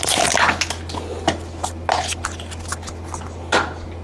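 Foil trading-card pack wrapper crinkling for the first second, then a few faint clicks and taps as a stack of cards is handled.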